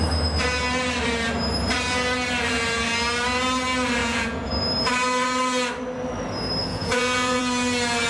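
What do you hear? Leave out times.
Diesel freight locomotives sounding multi-note chord horns at grade crossings. Norfolk Southern locomotives pass with repeated long blasts.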